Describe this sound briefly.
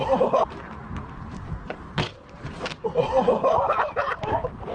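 Laughter and short vocal exclamations from a group of people.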